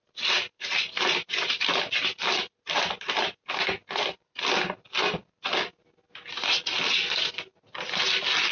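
Silicone brush spreading oil over a woven plastic sheet, in over a dozen quick brushing strokes followed by two longer stretches of brushing near the end.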